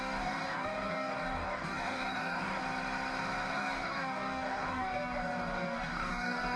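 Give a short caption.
Middleweight superbike engine running hard on track, its pitch climbing through each gear and dropping briefly at the gear changes.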